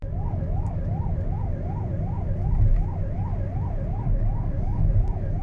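Emergency vehicle's yelp siren sweeping quickly up and down, about two and a half times a second, heard from inside the cab over a heavy rumble of engine and road noise.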